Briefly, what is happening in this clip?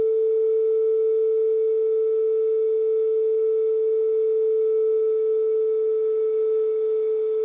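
Lunkenheimer steam whistle blowing one long, steady, clear note with faint overtones.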